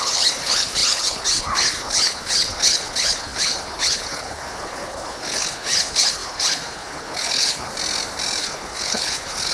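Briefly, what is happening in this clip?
Small birds chirping in quick runs of short, high notes that come and go.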